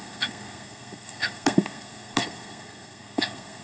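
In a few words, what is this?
computer mouse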